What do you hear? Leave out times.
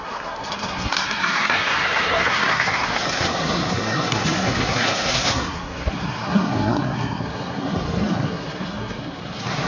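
Sea waves breaking and washing on the shore in repeated swells, with wind rumbling on the microphone.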